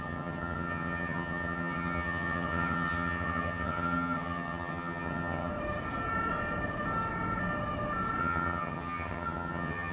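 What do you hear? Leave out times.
French two-tone sirens from a convoy of prison-administration vans and a police car, several sirens sounding at once so their alternating high-low notes overlap, over steady city traffic noise.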